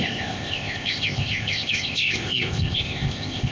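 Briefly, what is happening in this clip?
Purple martins calling in the background: many short, quick downward chirps overlapping one another, over a faint low rumble.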